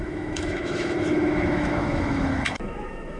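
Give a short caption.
Shimano Saragossa spinning reel whirring under load while a hooked juvenile tarpon is fought, growing louder and sinking slightly in pitch.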